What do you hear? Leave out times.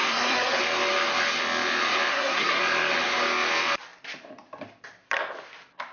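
A table saw runs while cutting plywood.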